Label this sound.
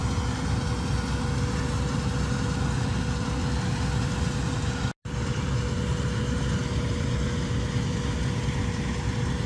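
combine harvester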